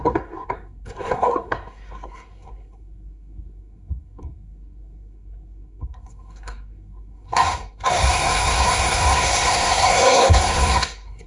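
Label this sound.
power drill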